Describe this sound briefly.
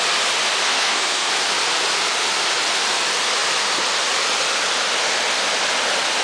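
The Chagrin Falls waterfall on the Chagrin River: a loud, steady rush of falling water that does not change.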